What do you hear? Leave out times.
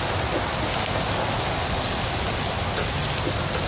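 Pork skewers sizzling over a charcoal grill: a steady hiss with a few scattered sharp crackles and pops from the coals.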